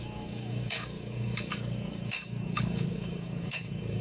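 Hand tools clinking on a boat transmission's steel case as a wrench is worked on its bolts: three sharp metallic clicks about a second and a half apart, with a few fainter ticks between. Insects chirr steadily in the background.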